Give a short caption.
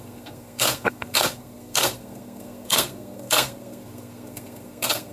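Electric golfball typewriter with a script type ball typing a word one key at a time: about seven sharp strikes of the ball, slow and unevenly spaced, over the steady hum of its running motor.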